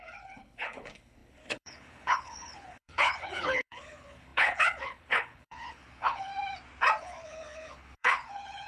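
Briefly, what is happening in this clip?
A Siberian husky making its 'talking' vocalizations: a string of short howl-like calls that slide up and down in pitch, broken by several abrupt cuts.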